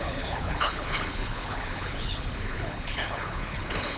Tangwei St., Jiaoxi Township - Corner
Traffic Sound, In front of the restaurant
Sony PCM D50+ Soundman OKM II